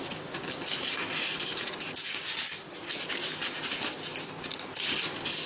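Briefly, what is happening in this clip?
Pages of a thin paper instruction booklet being flipped through by hand: a run of irregular crisp rustles and flicks.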